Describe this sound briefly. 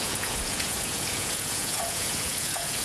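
Pieces of pargo fish, mushrooms, clams and prawn tails sizzling in hot oil in a frying pan, with a metal spatula stirring them and knocking against the pan a few times.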